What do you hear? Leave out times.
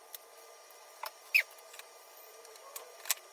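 Handling noise from a 3D-printed hydrofoil as it is lifted, carried and set down on a stand.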